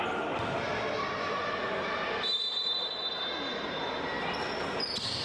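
Basketball bouncing on the court floor as it is dribbled during play, with voices and short high squeaks echoing around a large sports hall.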